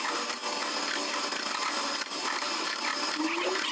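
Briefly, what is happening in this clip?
Power tools working metal in a workshop: a continuous loud grinding, cutting noise with a faint steady high whine, unbroken by pauses.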